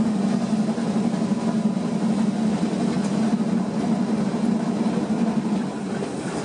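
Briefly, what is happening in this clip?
Narrow-gauge steam train hauled by locomotive 99 236 running along the track, heard from on board just behind the engine.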